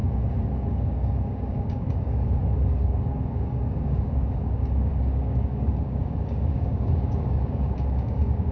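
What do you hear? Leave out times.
Double-decker bus cruising at steady speed on an expressway, heard inside the cabin: a continuous low engine drone and tyre rumble, with a few brief rattles.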